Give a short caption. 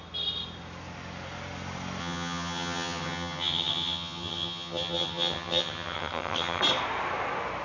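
A motor vehicle passing on a nearby road.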